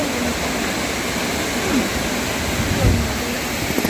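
Steady rushing noise of a waterfall, with a brief low bump about three seconds in.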